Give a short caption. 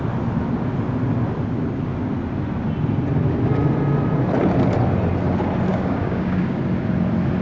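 Fairly heavy city street traffic: a steady rumble of car and motorbike engines and tyres.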